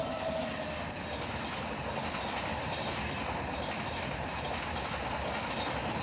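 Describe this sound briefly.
Indian Railways WAP-7 electric locomotive and its red LHB coaches passing close at speed: a steady rush of steel wheels on rail with a clickety-clack over the rail joints.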